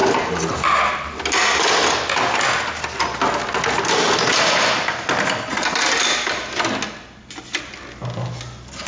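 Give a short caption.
Plastic housing of an inkjet printer's scanner unit being handled and lifted apart: irregular clicks, knocks and scraping of plastic parts, with short pauses.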